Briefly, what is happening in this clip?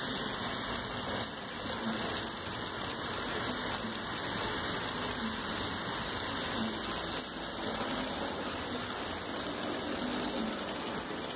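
HO scale model train running along the track: a steady, noisy whir of the locomotive's motor and wheels on the rails.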